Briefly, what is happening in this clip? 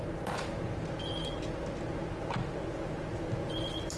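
FrSky Taranis Q X7 transmitter beeping in bind mode.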